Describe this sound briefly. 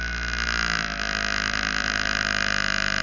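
Electric motor and spinning propeller of a HobbyZone Super Cub RC airplane, heard from a camera mounted on the plane, running at steady throttle. Its whine holds steady, drifting slightly up and down in pitch.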